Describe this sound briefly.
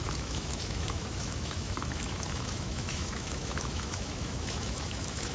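Steady rain falling, with many irregular drips and taps of drops.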